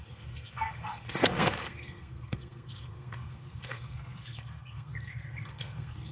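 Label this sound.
leaves rustling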